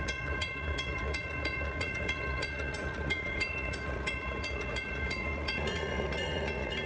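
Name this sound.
crossing bell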